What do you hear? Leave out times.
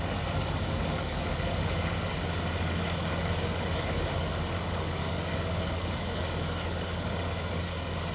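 John Deere 5405 tractor's diesel engine running steadily under load, driving a tractor-mounted combine harvester as it cuts a dry crop.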